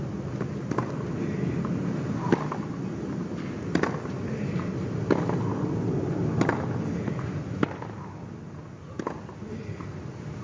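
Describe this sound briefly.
Tennis racquets striking the ball back and forth in a long baseline rally on clay.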